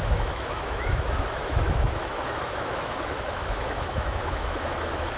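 Vistula river water flowing steadily, with irregular low gusts of wind buffeting the microphone.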